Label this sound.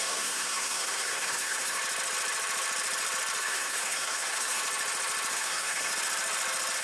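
small engine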